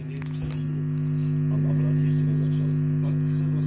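Crystal radio with a galena detector giving out a steady mains hum that swells over the first two seconds and then holds, with a faint broadcast voice underneath. A few sharp clicks sound in the first second.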